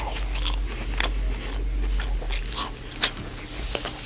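Close-miked chewing of chicken fajitas and rice: a run of irregular wet mouth clicks and smacks, the sharpest just after the start. A steady low hum runs underneath.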